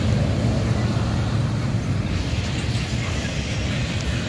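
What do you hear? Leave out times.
Double-stack intermodal well cars rolling past on steel rails: a steady deep rumble with wheels clicking over the rail joints, and a few brief high squeals from the wheels.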